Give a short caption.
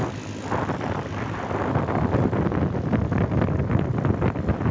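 Motorcycle engine running on the move, with wind rushing and buffeting across the microphone.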